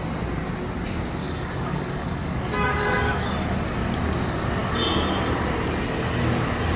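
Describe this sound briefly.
Steady road-traffic rumble, with a few short high-pitched calls scattered through it.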